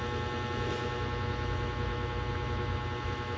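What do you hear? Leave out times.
Steady electrical mains hum with a buzz of many even tones, a constant background drone in the recording.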